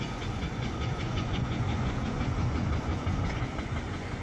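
Heavy diesel construction machinery, an excavator, running steadily with a low rumble and faint rapid ticking over it.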